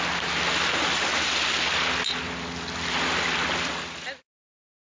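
Small waves lapping on a gravel beach, heard as a steady wash, with two short sharp clicks. The sound cuts off abruptly to silence about four seconds in.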